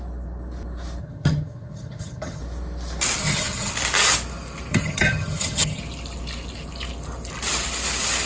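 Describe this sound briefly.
A few light knocks of kitchenware.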